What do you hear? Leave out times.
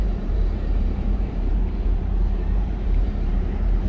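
Water taxi's engine running steadily, a low, even drone heard from on board.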